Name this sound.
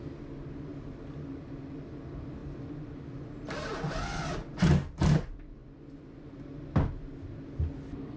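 cordless drill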